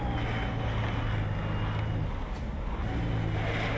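Small walk-behind snow blower running with a steady motor hum as it clears snow, with a few hissing surges as snow is thrown.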